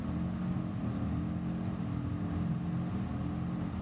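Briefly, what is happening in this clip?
1957 Chevrolet's engine idling steadily.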